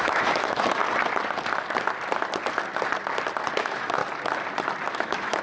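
Audience applauding: a dense patter of many hands clapping, beginning sharply and thinning out toward the end.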